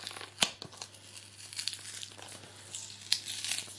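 Clear plastic security sticker being picked and peeled off a cardboard box by fingers: scattered crinkling and tearing, with a sharp click about half a second in and another near the end.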